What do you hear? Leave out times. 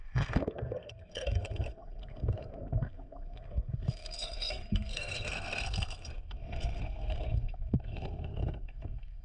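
Steel tow chain and hook clinking, knocking and scraping against a sunken truck's rear axle as it is hooked on, heard underwater with bubbling and muffled rumble.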